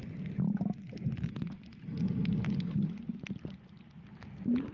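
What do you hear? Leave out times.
Muffled sea water heard by a submerged camera.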